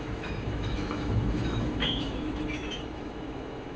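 Heavily loaded steel tool chest (about 671 pounds) rolling on five-by-two-inch 55D-durometer caster wheels: a steady low rumble, with a few light metallic clinks around two seconds in.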